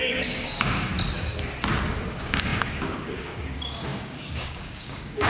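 A basketball bounces on a hardwood gym floor during play, in irregular thuds, with short high sneaker squeaks. The sound echoes in the large gymnasium.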